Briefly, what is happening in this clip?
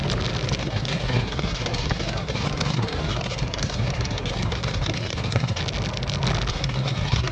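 Specialized Tarmac SL7 road bike on Roval Terra CLX wheels riding at speed: a steady rumble of tyres on the road with constant small rattles and knocks.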